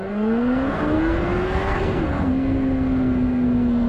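Suzuki GSX650F's inline-four engine pulling up through the revs under acceleration, then dropping in pitch at a gear change about two seconds in and running on at a steady, slowly falling note, with wind rushing over the microphone.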